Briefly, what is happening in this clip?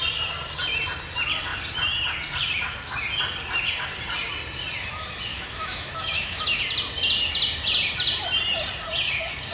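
Wild turkey gobbler gobbling.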